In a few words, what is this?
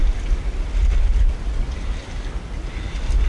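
lapping water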